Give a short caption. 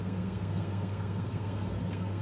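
Steady low machine hum from an appliance or fan running without change, with a few faint clicks over it.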